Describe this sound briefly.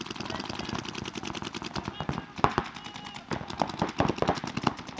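Paintball markers firing in rapid, even streams of shots, a fast popping rattle with a few louder cracks among it.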